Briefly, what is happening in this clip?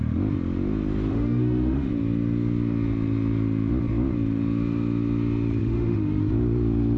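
Dirt bike engine running steadily under way, with short rises in revs several times.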